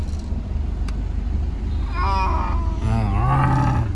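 Two roar-like calls, a higher one about two seconds in and a lower, wavering one in the last second, over the low hum of a car's engine heard from inside the cabin.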